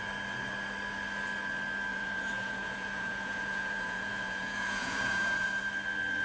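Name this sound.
pump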